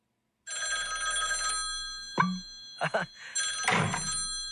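A high, bell-like ringing tone made of several steady pitches starts about half a second in. It drops away partway through and returns strongly near the end, with a few short squeaks and clicks in the gap.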